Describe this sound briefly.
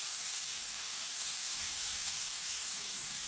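Beef burger patties sizzling steadily on a griddle plate over a charcoal kettle grill, a continuous high hiss of fat frying as cheese slices melt on top.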